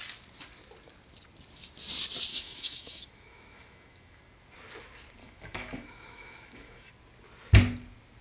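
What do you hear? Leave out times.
Wooden kitchen drawer and cabinet being handled.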